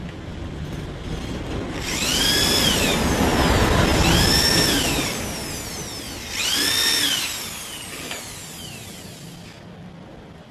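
Red corded electric hand drill boring into the end of a wooden board, run three times in quick succession, its motor whine rising and falling in pitch each time.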